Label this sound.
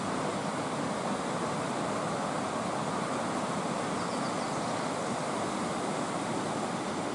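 river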